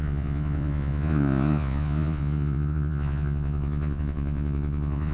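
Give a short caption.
2022 Can-Am Outlander 650 XMR's V-twin engine, fitted with an RJWC Krossflow exhaust, running under throttle as the ATV pushes through mud.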